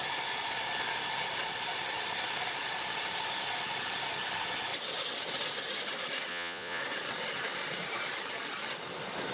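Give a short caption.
Electric power tool running against wood in a steady whine, its tone shifting slightly and dipping briefly a few times.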